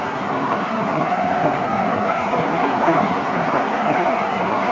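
Passenger train running past: a steady rushing noise that builds over the first second or two and then holds.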